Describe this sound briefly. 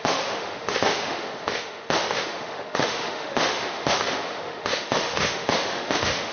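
Fireworks display going off overhead.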